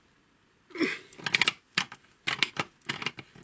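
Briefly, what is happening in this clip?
Stanley MaxGrip self-adjusting pliers working an M10 nut held in a steel vise: sharp metallic clicks of the jaws and gear mechanism.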